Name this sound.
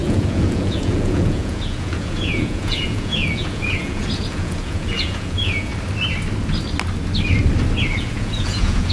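thunder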